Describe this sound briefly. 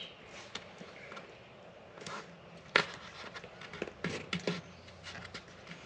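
Handling noise from a glued PWC traction mat being positioned and pressed onto the jet ski's fiberglass footwell: scattered light taps and clicks.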